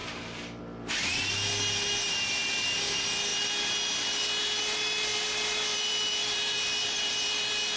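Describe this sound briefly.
Electric drill boring into a concrete-block wall, run at full speed in two long stretches.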